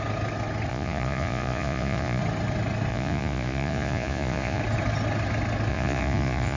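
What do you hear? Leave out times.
Car engine idling steadily with the air-conditioning compressor running during a gauge pressure test; the compressor can no longer build enough pressure and is judged worn out.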